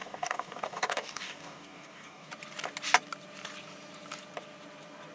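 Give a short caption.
Plastic welding iron's hot tip working melted polyethylene rod into the repair on a polyethylene tank.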